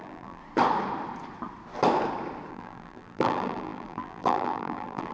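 Tennis rally: a tennis ball struck by rackets with four sharp hits about a second and a half apart and lighter bounces between, each echoing in a large indoor tennis hall.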